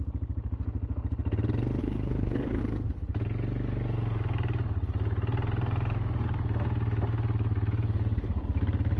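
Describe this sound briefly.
Honda FourTrax 250 ATV's single-cylinder four-stroke engine running under load, its note varying with the throttle, while brush clatters and scrapes against the machine.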